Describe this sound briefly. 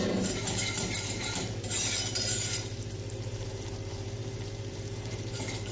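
Wire whisk stirring and clinking against a small saucepan as butter and flour toast together into a roux. The clinks come in uneven clusters.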